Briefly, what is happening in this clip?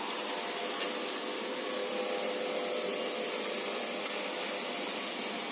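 Woodworking machinery and dust-extraction blowers running together on a factory floor making wooden handles: a steady rushing noise with a constant hum of a few tones underneath.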